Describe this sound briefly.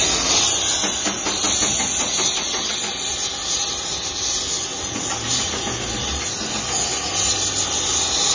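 Gas welding torch flame hissing steadily as it heats a cracked cast iron tractor transmission housing.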